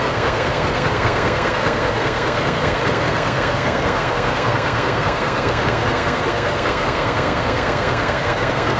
Traffic Sound, Sound from the Factory
Zoom H4n +Rode NT4
New Taipei City, Taiwan, 19 December 2011